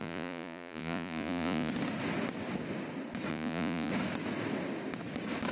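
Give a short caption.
Fireworks display: two short bangs.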